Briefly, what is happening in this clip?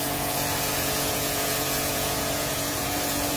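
Portable electric pressure washer running with a steady motor hum under the hiss of its high-pressure water jet.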